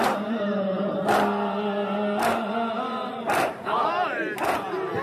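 Men's voices chanting a noha together while the crowd beats its chests in unison (matam), a sharp strike about once a second keeping the rhythm.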